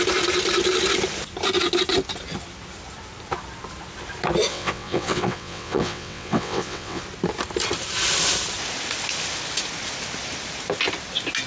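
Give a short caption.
Long-handled hoe chopping into and scraping packed dry earth, irregular strikes with loose soil falling away.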